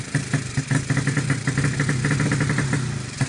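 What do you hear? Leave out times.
Modified Honda Supra underbone motorcycle's single-cylinder four-stroke engine, its head fitted with Honda Sonic 150 valves, running on the stand. It idles with an uneven, pulsing beat.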